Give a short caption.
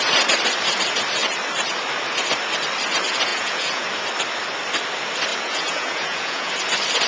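Ocean surf breaking and washing on a beach.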